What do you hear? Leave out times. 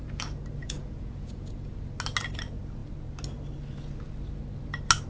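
Chopsticks tapping and clinking against porcelain bowls as people eat: scattered light, irregular clicks, faint, over a low steady hum.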